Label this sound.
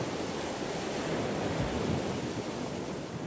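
ocean waves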